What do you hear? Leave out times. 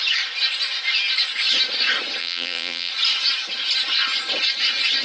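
Great egrets calling at a nesting colony: a dense, rapid, clicking chatter throughout.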